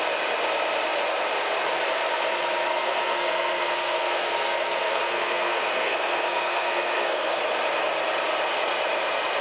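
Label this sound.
resonance generator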